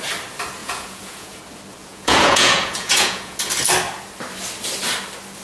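Heavy steel door of a Nivex security cabinet swung shut with a loud metallic slam about two seconds in. Right after, the lever handle is turned and the locking bolts clunk into place, with a few softer clicks after.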